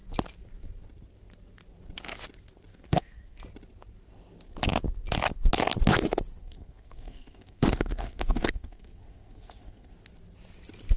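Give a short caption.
A pet conure's beak biting and crunching right at the microphone.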